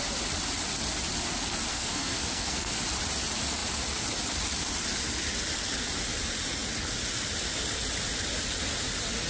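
Artificial waterfall: water spilling down a wall of stone columns into a shallow pool, a steady rush of falling water.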